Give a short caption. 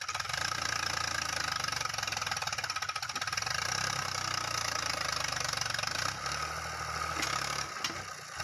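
Diesel engine of a Fiat 480 tractor running steadily under load as it pulls a tine cultivator through the soil.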